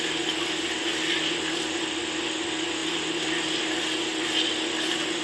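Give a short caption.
A buffalo being milked by hand into a steel pot: milk streams hissing into the frothy milk already in the pot, over a steady low electrical hum.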